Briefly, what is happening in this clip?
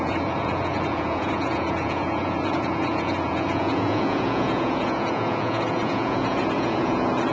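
Heavy diesel engines of a Case Quadtrac tractor and a tracked armoured vehicle running hard under load as they pull against each other.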